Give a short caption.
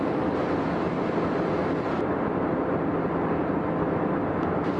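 Steady cabin roar of an Airbus A320 in cruise flight, the even rush of airflow and engine noise heard from inside the cabin, with a faint steady hum on top.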